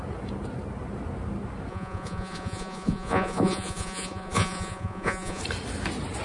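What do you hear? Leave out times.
Palette knife scraping and spreading stiff etching ink, a soft, quiet scraping.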